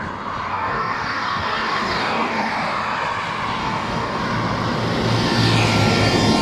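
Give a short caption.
Traffic on a road running beside the railway line, with vehicles passing one after another.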